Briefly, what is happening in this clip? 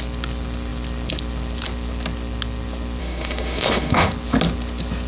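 Mostly near silence, with faint clicks from a die-cast Matchbox Snow-Trac model being handled in gloved hands while tape is wrapped around its wheels.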